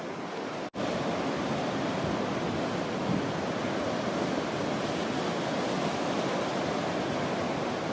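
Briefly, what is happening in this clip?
Ocean surf: waves breaking on a sandy beach, a steady even rush of noise.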